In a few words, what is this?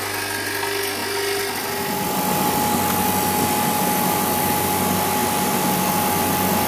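refrigeration compressor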